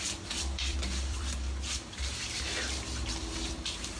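Hands patting and rubbing splashed aftershave over a freshly shaved scalp: soft skin-rubbing with a few sharp wet pats.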